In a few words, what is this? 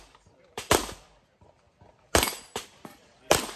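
handgun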